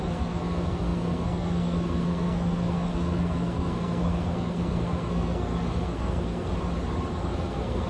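Steady low mechanical drone over a wash of street noise, with one constant low tone that does not change.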